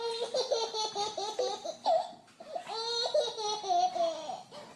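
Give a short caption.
A baby laughing hard, in repeated high-pitched bouts with short breaths between them.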